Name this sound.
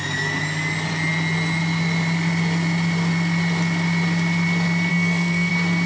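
stand mixer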